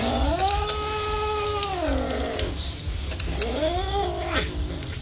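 Domestic cats yowling at each other in a tussle over food. One long yowl rises, holds and falls over about two seconds, then a shorter rising-and-falling yowl comes about three and a half seconds in. These are warning calls from cats guarding a shared piece of raw meat.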